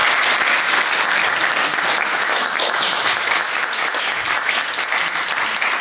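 Audience applauding: a sustained round of clapping from many people that gradually dies down near the end.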